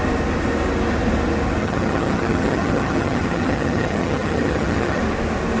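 Steady low mechanical hum with an even rushing noise over it, unchanging throughout.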